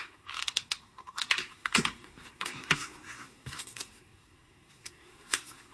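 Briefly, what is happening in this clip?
Hands handling 3D-printed plastic track parts and thin wooden strips on a cutting mat.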